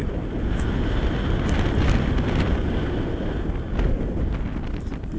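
Wind buffeting the microphone of a camera carried on a paraglider in flight: a steady low rumble that rises and falls in gusts.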